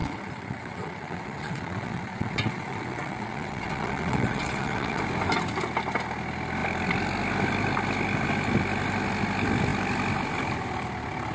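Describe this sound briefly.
Diesel engine of a CAT backhoe loader running hard, its speed rising and falling, while its crusher bucket takes in and breaks rock.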